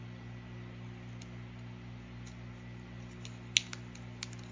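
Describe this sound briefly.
A few sharp, small clicks of a thin steel pry spatula catching and snapping along the edge of a Samsung Galaxy A70's frame as the cover is worked loose.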